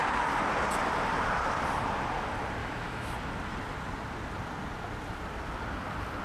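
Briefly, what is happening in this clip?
Cars passing on a road, two in turn.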